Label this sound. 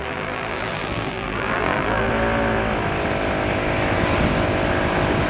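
scooter engine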